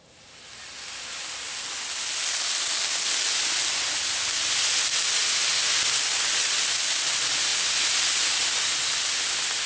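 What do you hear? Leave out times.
Vodka sizzling and hissing as it boils off in steam on a hot steel disc-blade wok, cooking off to sanitize the freshly cleaned pan.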